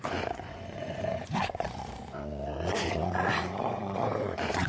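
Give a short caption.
A wolf growling and snarling.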